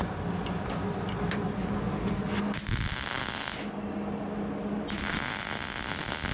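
Welding arc crackling on the sheet-metal roof seam in two bursts, the first about a second long and the second nearly two seconds, with a few sharp clicks between them.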